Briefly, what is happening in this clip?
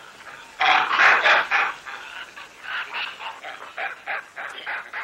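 Rhesus macaques screaming harshly during a fight between groups. The calls come in bursts.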